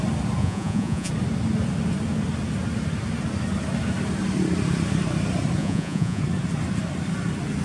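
Steady low rumble of motor traffic over a faint hiss, with one brief tick about a second in.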